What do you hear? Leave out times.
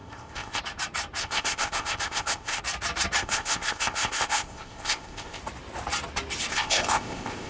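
Hand ratchet clicking in runs of rapid, even ticks as nuts on a metal dolly's wheel-chock frame are tightened, with a few single metal clinks in between.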